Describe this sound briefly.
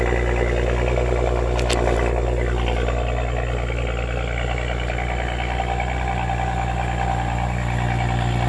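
2022 Audi S4's 3.0-litre turbocharged V6 idling after a cold start, heard at the exhaust with the factory sport resonator.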